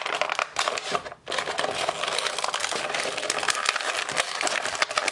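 Clear plastic blister tray crinkling and crackling as an action figure is pried out of it by hand, with a brief pause about one and a half seconds in.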